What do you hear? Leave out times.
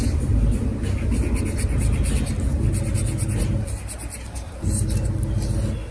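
Nail file rasping across the edge of a big toenail in repeated back-and-forth strokes.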